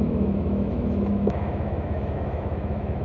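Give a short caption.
Honda scooter's single-cylinder engine idling with a steady low hum.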